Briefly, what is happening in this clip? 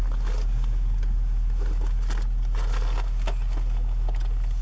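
Idling engine of a stopped park bus, a steady low hum heard from inside the cabin, with occasional small clicks and rustles.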